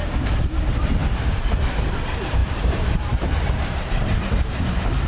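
Narrow-gauge railroad passenger car rolling along the track: a steady rumble of wheels on rail, with a few sharp clicks from the rail joints.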